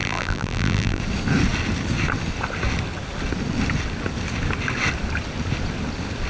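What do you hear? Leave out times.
Kayak paddle strokes: the double-bladed paddle dips into the water on alternate sides.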